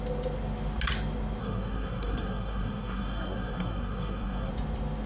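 A few light, sharp clicks from a computer mouse and keyboard, several in quick pairs, over a faint steady hum.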